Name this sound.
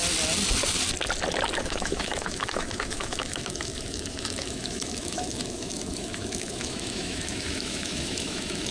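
frying pan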